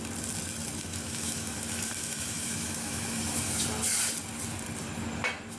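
Plum-butter sauce in a saucepan sizzling and bubbling as dark beer is poured in and stirred with a wooden spoon, with a few sharp clicks and scrapes in the second half.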